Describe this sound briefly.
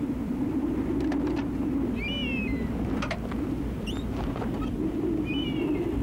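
Scattered clicks and knocks of someone handling the front of a parked car, over a steady low hum.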